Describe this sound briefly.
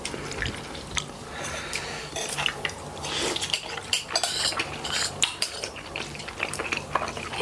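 Close-up mukbang eating sounds of a person chewing beef crispy pata: many irregular sharp clicks and mouth noises over a steady low hum.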